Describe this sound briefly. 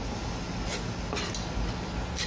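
Irregular sharp taps and clicks of a knife against a cutting board while small gizzard shad are cleaned and cut, over a steady low hum.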